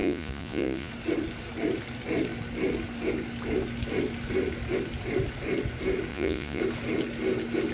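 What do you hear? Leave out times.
Sound unit of a Bachmann three-truck Shay garden-scale locomotive chuffing.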